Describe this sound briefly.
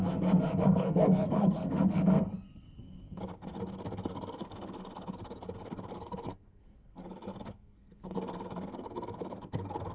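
Jeweller's piercing saw cutting through a brass chain link in quick, steady back-and-forth strokes.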